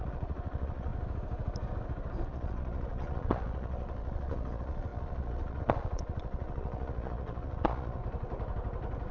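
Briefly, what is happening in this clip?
Hero XPulse single-cylinder motorcycle running steadily while riding off-road on knobby tyres.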